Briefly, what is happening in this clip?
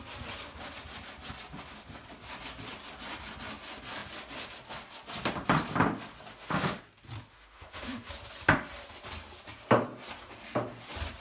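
Nylon scrub brush scrubbing wet ceramic shower tile in uneven back-and-forth strokes, a rough rubbing with sharper scrapes here and there. This is the nylon pass that lifts the grey metal film left by a brass-bristle brush.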